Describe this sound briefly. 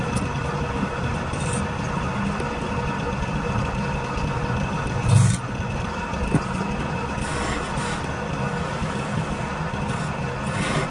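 A wood lathe runs with a steady hum while a hand-held turning chisel cuts into the spinning wooden baluster blank, giving rasping, scraping cuts.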